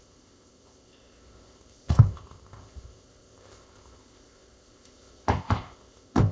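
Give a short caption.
Full plastic water bottles and a bowl being set down one at a time on a kitchen countertop.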